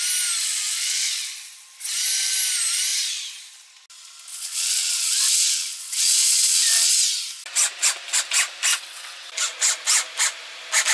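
Power drill driving screws into pine blocks: four runs of about two seconds each, the motor's whine dipping in pitch as each screw bites and draws the wood down. Near the end comes a quick run of short sharp strokes, about three a second.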